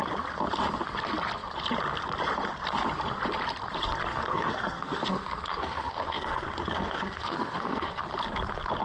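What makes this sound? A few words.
kayak paddling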